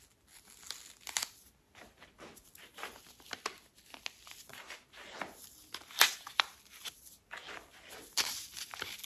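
Paper sewing pattern crinkling and rustling as it is laid over another pattern piece and lifted and smoothed against cotton gauze fabric. The rustles are faint and irregular, with a sharper crackle a little past the middle.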